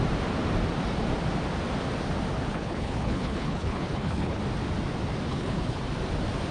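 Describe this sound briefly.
Steady rushing noise of wind buffeting the microphone, mixed with the rush of a snowmelt stream.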